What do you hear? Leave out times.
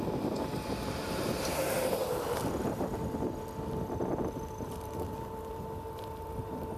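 Strong gale wind blasting across the microphone in a constant rumble, with a steady whistling tone held under it.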